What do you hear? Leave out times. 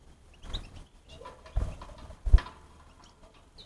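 An animal moving about, making about a dozen irregular thumps and knocks with faint short high squeaks or chirps between them.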